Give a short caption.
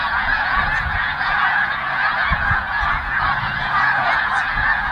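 A large flock of snow geese calling overhead as they circle in to land: a dense, continuous chorus of many overlapping honks and yelps.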